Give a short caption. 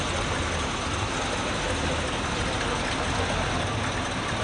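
A vehicle engine idling steadily amid broad, steady background noise.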